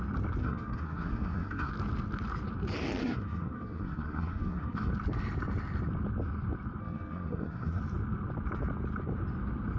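Steady loud rumble and rushing noise of a bike ride, picked up by the camera's microphone.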